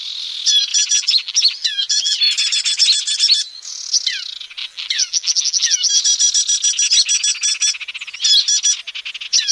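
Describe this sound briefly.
Lure-call recording for trapping or attracting small birds: many small songbirds chirping and twittering over one another in a dense, high-pitched chorus of rapid trills and short sliding notes, the same phrases recurring again and again.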